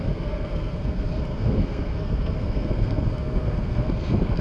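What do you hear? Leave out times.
Wind buffeting the microphone of a camera carried on a moving road bicycle: a steady low rumble. Sharp clicks and rattles are scattered through it.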